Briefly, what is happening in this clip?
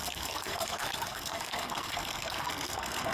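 Water bubbling and splashing as it wells up from a small stone spout into a pool, with a busy patter of little splashes.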